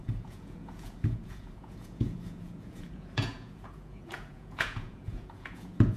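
Rolling pin working paratha dough on a stone board: a dull knock each time the pin comes down or is set back, roughly once a second, with short swishes of dough being lifted and turned. The loudest knock comes near the end.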